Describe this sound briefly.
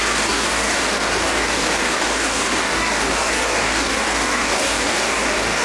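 A boat's engine running steadily, heard on board, under a constant rushing noise.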